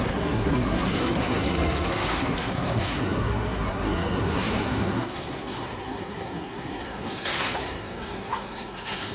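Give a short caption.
Articulated electric trolleybus passing close in street traffic, with a run of sharp clicks and clatter as it crosses the overhead-wire junctions and rails.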